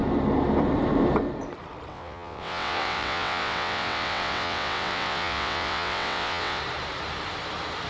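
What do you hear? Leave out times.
Passenger coaches and an open excursion car rolling past on the rails.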